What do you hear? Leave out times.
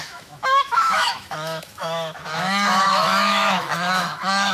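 A flock of poultry calling loudly, many honking calls overlapping in irregular bursts.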